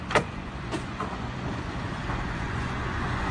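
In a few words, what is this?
fishing net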